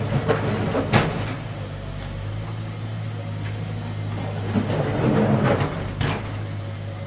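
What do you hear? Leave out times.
Komatsu wheeled excavator working, its diesel engine running steadily.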